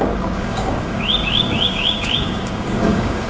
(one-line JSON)
{"title": "from/behind window, Mladinska, Maribor, Slovenia - bird", "date": "2014-12-26 08:23:00", "latitude": "46.56", "longitude": "15.65", "altitude": "285", "timezone": "Europe/Ljubljana"}